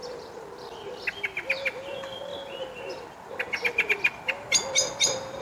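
Common blackbird giving runs of sharp, rapid chinking alarm calls, loudest near the end, the agitated alarm of a bird unhappy with a person sitting close by. A low cooing call repeats underneath.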